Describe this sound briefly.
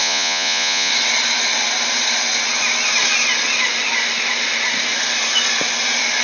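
Small electric motor of a Lionel toy-train layout whirring steadily.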